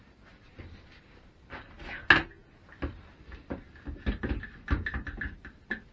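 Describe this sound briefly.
Thin board being handled on a workbench.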